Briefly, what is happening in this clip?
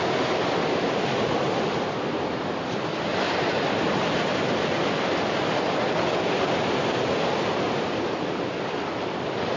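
Ocean surf breaking and washing onto the shore.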